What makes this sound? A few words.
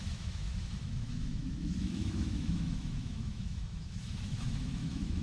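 drone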